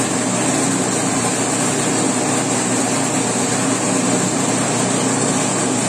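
Arenas grain mill (molino) running steadily, its motor humming as it grinds roasted cacao beans, rice and cinnamon into a coarse meal.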